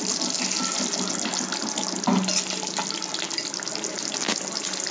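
Thick shark-fish curry bubbling in a pan, a steady wet burbling. A sharp knock comes a little over two seconds in, the loudest thing heard, and a fainter click follows near the end.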